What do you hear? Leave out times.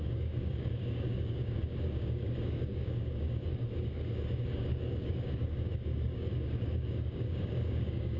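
Steady, loud rush and rumble of airflow inside a Grob G103 glider's cockpit while it is on aerotow behind a tow plane.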